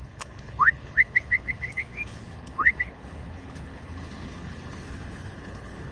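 Whistling: a rising whistle followed by a quick run of short, even notes, then a second rising whistle and one more note, over a steady low rumble.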